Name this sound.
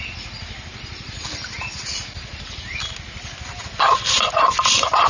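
grinding stone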